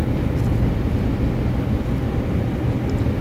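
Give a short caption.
A steady low rumble, with a few faint clicks from a kitten chewing chicken and rice.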